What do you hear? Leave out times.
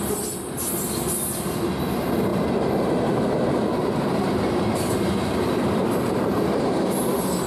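Loaded sand train of covered hopper cars rolling past at speed: a steady rumble and clatter of steel wheels on the rails, with brief high-pitched wheel squeals several times.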